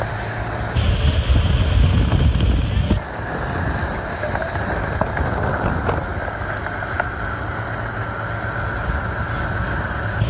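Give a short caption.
Motorboat running at speed, its engine rumbling under wind buffeting the microphone and the wake rushing. The sound jumps abruptly in level a few times.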